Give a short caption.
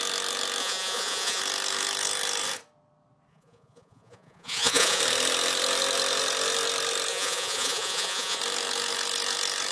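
Bosch GDR 12V-105 12-volt cordless impact driver impacting as it drives 6×70 mm wood screws into timber.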